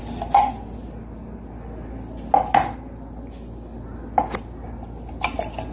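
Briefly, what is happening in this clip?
Empty metal tin cans being handled and unstacked, knocking against each other and a tabletop in a series of sharp, irregular clinks and knocks. The cans have just been shot through by a homemade PVC gun.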